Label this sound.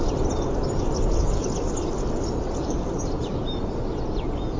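insects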